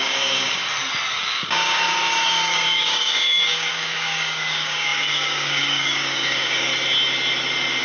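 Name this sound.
power tool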